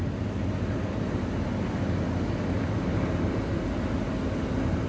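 Low, steady rumble of a moving road vehicle's engine and tyres, heard from inside the cabin.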